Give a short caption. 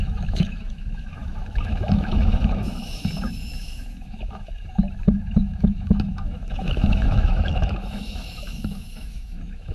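Scuba diver breathing through a regulator underwater in a cage.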